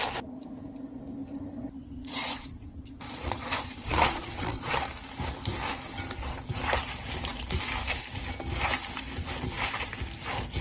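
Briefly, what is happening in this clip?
Gloved hands tossing and squeezing crisp bomdong (spring cabbage) leaves with chili powder and seasoning in a glass bowl: a crinkly rustle and crackle of leaves and gloves.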